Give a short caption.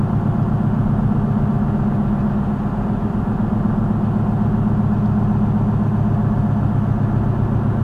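Car cabin noise while cruising at a steady 42 mph: an even drone of engine and tyre noise that holds level throughout.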